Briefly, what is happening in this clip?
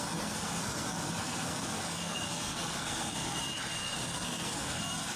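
Vertical insulating-glass washing machine running: a steady rushing noise over a low hum.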